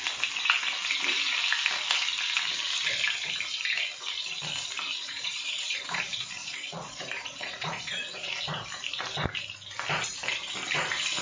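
Flour-coated chicken feet deep-frying in hot oil in a wok: a steady sizzle with scattered crackles and pops as more pieces are lowered into the oil with tongs.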